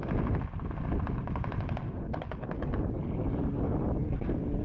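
A Mitsubishi Lancer Evolution rally car on a gravel stage, its exhaust going off in several quick runs of rapid crackling pops, with wind buffeting the microphone.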